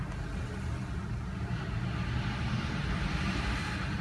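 Car interior noise while creeping in slow city traffic: a steady low engine rumble heard inside the cabin, with a rushing hiss that builds toward the end.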